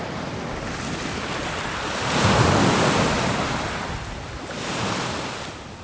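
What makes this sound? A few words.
ocean waves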